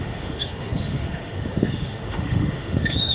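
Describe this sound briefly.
Gulls calling again and again in short, wavering cries.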